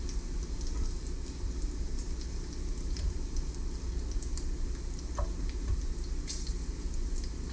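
Bacon sizzling in hot grease in an electric skillet, with scattered crackles and pops and a few light clicks as the pieces are turned, over a steady low hum.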